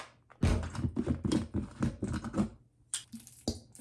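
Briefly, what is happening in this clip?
Kitchen handling sounds around avocado pieces and a plastic blender cup on a countertop. Scattered separate knocks and taps come first.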